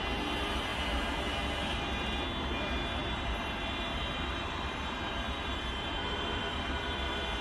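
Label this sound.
traffic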